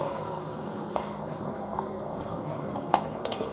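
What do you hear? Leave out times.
Chicken and masala sizzling steadily in oil in a karahi as whisked yogurt is poured in.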